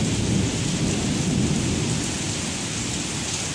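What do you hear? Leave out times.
Heavy thunderstorm rain pouring steadily on pavement and trees, with thunder rumbling in low swells several times.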